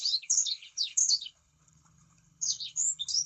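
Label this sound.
songbird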